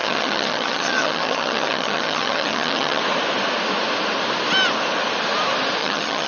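Gentle surf washing on the shore as a steady hiss, with two short calls from black-tailed gulls: a faint one about half a second in and a louder one about four and a half seconds in.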